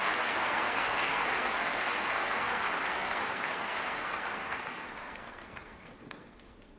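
Audience applause, steady at first, then fading out over the last few seconds with a few scattered claps near the end.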